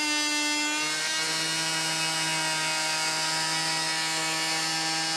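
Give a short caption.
Wolf Combo Tool Plus oscillating multi-tool, 260 W, with a semi-circle saw blade, undercutting a wooden architrave at floor level.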